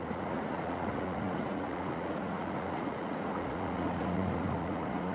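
Tidal rapids rushing over rocks in a steady, even rush as the lagoon drains into the cove at low tide. A steady low motor hum runs underneath.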